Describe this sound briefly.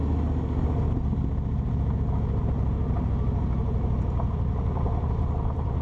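Kawasaki Vulcan 2000's 2-litre V-twin engine running under way. Its pitch climbs as the bike accelerates and drops back a few times.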